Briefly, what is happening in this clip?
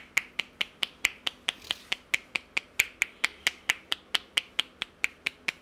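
Head-massage hair cracking.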